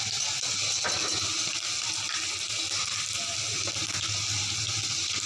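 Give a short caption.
Gram-flour pakoras deep-frying in hot oil in a metal pan: a steady sizzle with crackle. A wire skimmer scrapes and clinks against the pan.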